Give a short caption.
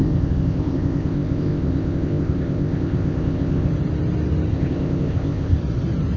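Car at speed heard from inside the cabin.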